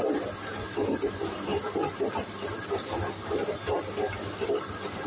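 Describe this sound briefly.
Hoover front-loading washing machine drum tumbling wet laundry through water: irregular sloshing and splashing as the clothes lift and drop, over a steady faint hiss.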